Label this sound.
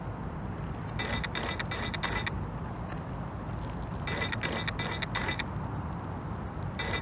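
RC car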